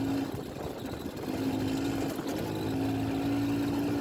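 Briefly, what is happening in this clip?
A 1967 Pannonia P10's 250 cc single-cylinder two-stroke engine running as the motorcycle is ridden, its revs rising and falling with the throttle.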